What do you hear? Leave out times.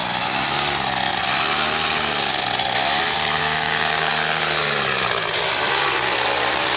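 Paramotor engine and propeller.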